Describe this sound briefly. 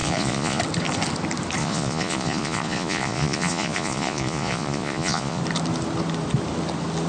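A dog chewing and gnawing a whole chunk of raw green tripe.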